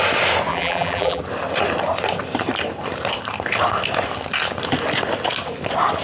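Close-miked chewing and crunching of crispy fried chicken skin and meat, with many small clicking bites and mouth sounds and a louder crunch about half a second in.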